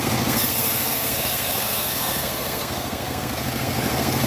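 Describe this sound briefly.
Homemade band sawmill running and ripping teak boards, the blade sawing through the wood over a steady machine drone.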